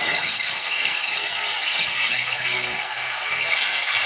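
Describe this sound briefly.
Oxy-fuel torch flame hissing steadily as it heats the flange of a seized rear brake rotor, to expand it and free it from the wheel hub.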